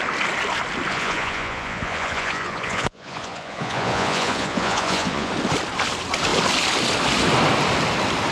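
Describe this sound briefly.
Small waves washing over pebbles right at the water's edge, heard close up with wind on the microphone; the sea is calm, so the wash swells and eases gently.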